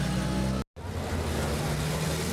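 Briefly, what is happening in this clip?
Vintage sports car engine running at low revs as the car moves off slowly, with crowd chatter behind. After a break in the sound, an engine revs up.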